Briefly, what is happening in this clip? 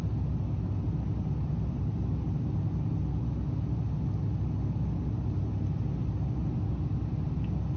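Steady low rumble of an Airbus A350-1000's Rolls-Royce Trent XWB engines and rushing air, heard inside the cabin during the climb after takeoff.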